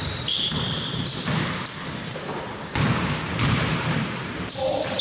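Basketball play on a hardwood court: sneakers squeaking in many short chirps, with the ball bouncing and thudding among them. A long, steady high whistle, the referee's, starts near the end.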